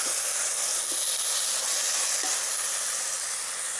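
Chopped tomatoes and onions sizzling in hot oil in an Instant Pot's stainless steel inner pot on sauté mode, stirred with a wooden spoon that knocks against the pot a few times. The sizzle eases slightly toward the end.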